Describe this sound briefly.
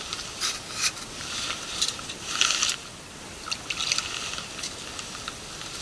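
Irregular crunches, scrapes and clicks of ice and packed snow as icicles are broken up and gathered into a pot, to be melted for drinking water.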